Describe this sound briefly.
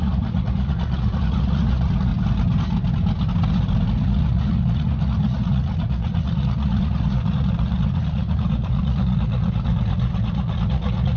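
Boat engines running steadily, a heavy continuous low rumble with no sudden changes.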